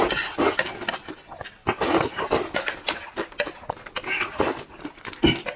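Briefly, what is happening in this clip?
Close-miked eating sounds: irregular slurps and chewing as wide noodles in sauce are sucked up and eaten.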